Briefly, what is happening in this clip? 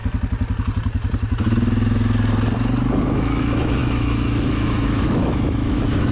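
ATV engine running with an even low pulse at low revs.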